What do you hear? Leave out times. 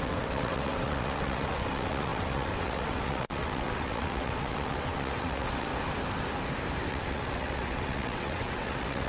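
NSW 442 class diesel-electric locomotive's Alco V12 diesel engine idling, a loud, steady low-pitched running.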